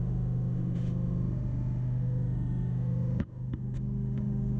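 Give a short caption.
Cammed 5.3-litre LS V8 with custom exhaust in a Chevy S10 pickup, heard from inside the cab while driving: a steady low drone at an even engine speed.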